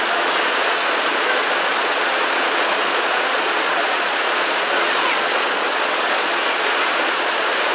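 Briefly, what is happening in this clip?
Creek water rushing steadily down a broad, sloping natural rock slide, a constant even wash of flowing water.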